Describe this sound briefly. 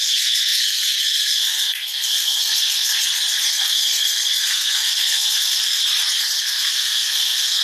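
Steady high-pitched insect chorus in forest trees, an unbroken hum.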